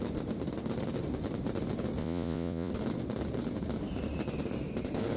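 Fireworks going off overhead: a dense, rapid crackling and popping of rising spark trails and crackling stars over a continuous low rumble.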